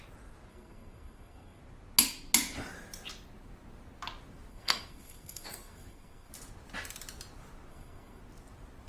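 Torque wrench and socket tightening steel cylinder-head nuts: about a dozen sharp metallic clicks and clinks at irregular intervals, some ringing briefly. This is the final torquing pass on the head nuts, to 125 foot-pounds.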